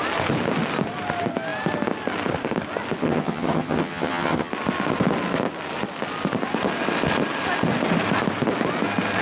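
Fireworks going off at close range: a dense, unbroken barrage of sharp bangs and crackles, many per second, with no pause.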